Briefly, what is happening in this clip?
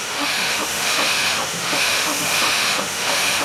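A 12.25-inch gauge steam locomotive.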